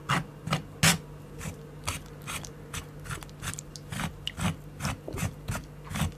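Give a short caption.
Cooked berry pulp poured from a stainless pan onto a fine wire-mesh sieve with a wet hiss.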